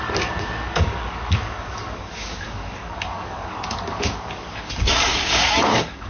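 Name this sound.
cordless driver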